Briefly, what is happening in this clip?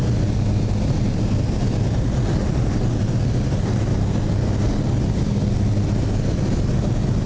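Steady drone of a light amphibious floatplane's piston engine and propeller in cruise, heard inside the cabin, with a low, even hum.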